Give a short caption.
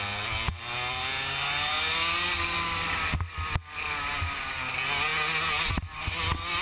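Kart engine heard from on board, its pitch climbing as it revs out and dropping as it slows for corners, several times over, with a few brief knocks.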